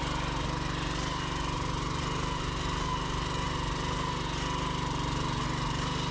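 Walk-behind power tiller's engine running steadily under load, with a fast even chugging, as its rotary tines churn the soil.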